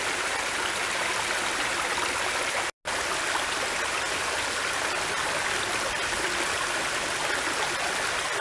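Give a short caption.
Shallow creek water running and splashing down small stepped limestone ledges in a low, steady rush, like a desktop water fountain.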